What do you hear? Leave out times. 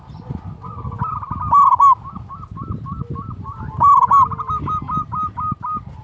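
Zebra doves (perkutut) cooing: a running trill of rapid staccato notes.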